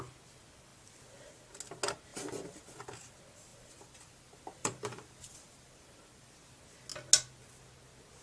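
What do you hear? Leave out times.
Small hard objects being handled and knocked against a surface.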